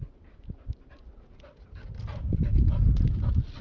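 A puppy panting, with a few sharp clicks in the first second. From about halfway a louder rumbling, knocking noise builds up and becomes the loudest sound.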